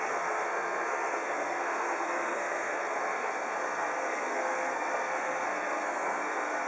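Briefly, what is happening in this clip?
Bottle-clamping belt conveyor running: a steady, even hiss-like machine noise with no rhythm and no change in level.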